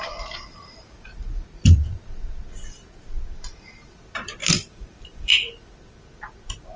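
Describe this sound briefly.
Irregular small clicks and taps of fingers handling an opened iPhone 7 and its internal parts during a battery replacement.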